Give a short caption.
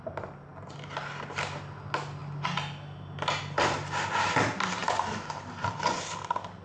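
Pages of a large picture book being turned and handled: stiff paper rustling and flapping in a run of irregular crinkles and brushes.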